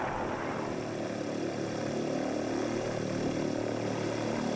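Single-engine Cessna light aircraft in flight, its propeller engine running steadily.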